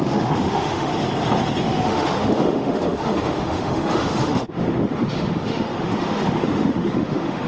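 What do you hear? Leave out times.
Trams passing close on a city street: a steady rumble of steel wheels on rail and running gear.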